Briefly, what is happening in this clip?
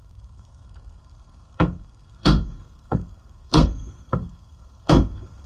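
Hammer blows on a wooden punch, driving the old handle wood out of the eye of a double-bit axe head. A few light taps come first.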